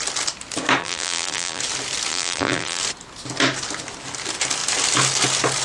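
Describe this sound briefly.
Clear plastic wrapping crinkling and tearing as individually wrapped watercolour half pans are unwrapped by hand, with sharp clicks as the small pans are handled and set down.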